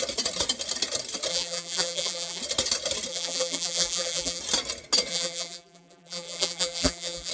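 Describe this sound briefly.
A utensil stirring water and brown sugar in a bowl, with steady, fast scraping and clinking as the sugar dissolves.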